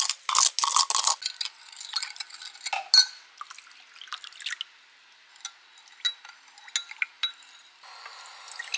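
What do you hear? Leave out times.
A metal spoon stirring pickling sauce in a glass measuring jug, clinking quickly against the glass.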